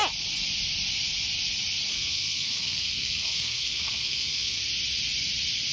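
Steady high-pitched hiss, with one brief high rising-and-falling whine just after the start.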